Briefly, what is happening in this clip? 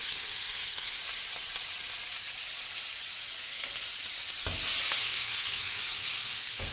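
Whole shrimp poured into hot oil in a frying pan, sizzling loudly the moment they land. They are stirred in the pan.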